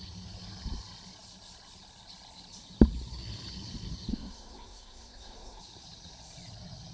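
Underwater sound picked up by a camera in its housing: a steady muffled hiss and low rumble, with one sharp knock about two and a half seconds in and a few fainter knocks.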